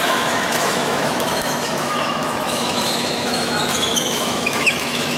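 Busy badminton hall din: scattered sharp racket-on-shuttlecock strikes and footfalls from the surrounding courts over a steady wash of background voices, with a few short high squeaks about three and a half to four and a half seconds in.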